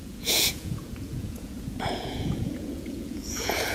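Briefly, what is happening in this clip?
A person sniffing and breathing out several times: short breathy noises.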